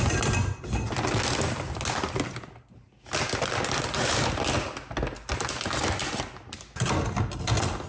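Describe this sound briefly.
Dried wide sweet-potato glass noodles and dried tofu-skin sticks (fuzhu) being snapped by hand, a long run of sharp irregular cracks with pieces clattering into a pot.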